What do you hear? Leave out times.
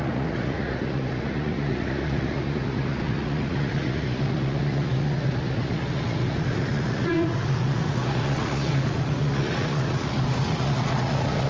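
Diesel-electric locomotive working under heavy power, a steady deep engine drone.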